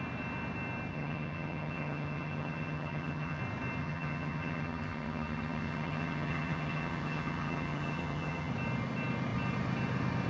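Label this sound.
crossing bell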